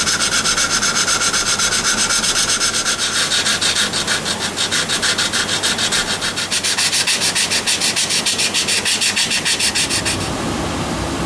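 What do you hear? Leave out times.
Sanding pad rubbed over the filled seam on the nose of a small plastic scale-model helicopter: rapid, even back-and-forth sanding strokes smoothing the filler.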